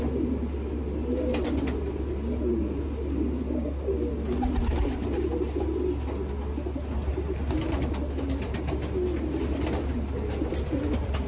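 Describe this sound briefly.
A loft full of racing pigeons cooing continuously, many birds at once. A few short, sharp clatters break in.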